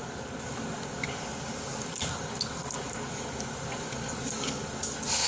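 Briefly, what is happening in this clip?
A person chewing raw seasoned beef (yukhoe) with the mouth closed: soft, wet chewing with small scattered clicks.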